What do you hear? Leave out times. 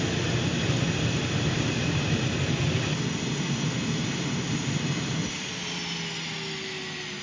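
An F/A-18 Hornet's jet engines running.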